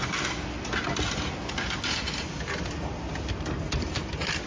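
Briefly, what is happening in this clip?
A short beep as the selection button on a momiji manju vending machine is pressed.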